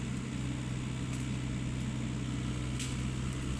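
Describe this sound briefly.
Steady low engine drone, with a few faint sharp crackles from a wood campfire.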